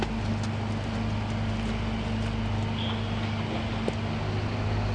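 An engine running at a steady, constant speed: a continuous low hum.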